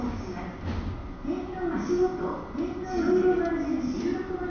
south of Osaka, on a JR train - ride towards the Kansai airport
a metal plate/footbridge moving around in a passage of a moving JR Kansai Airport Rapid Service. various announcements during a stop on one of the stations.
近畿 (Kinki Region), 日本 (Japan), 31 March 2013